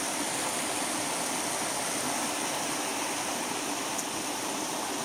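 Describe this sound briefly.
Shallow creek water rushing steadily over and between rocks: a continuous loud splashing hiss.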